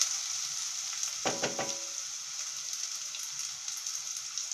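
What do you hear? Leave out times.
Chopped onions with green chillies sizzling steadily in hot oil in a nonstick wok, stirred a few times with a wooden spatula that scrapes and knocks the pan.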